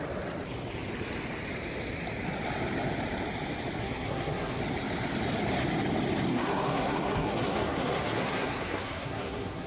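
Sea surf washing up the shore, a steady rush of breaking waves that swells to its loudest about six seconds in and then eases off.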